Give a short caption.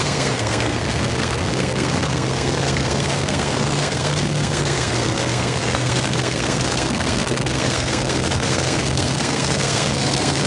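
Honda XRM125 Fi's single-cylinder four-stroke engine, breathing through an Organsport power pipe exhaust, pulling hard from a standstill up to top speed, its pitch rising through the gears.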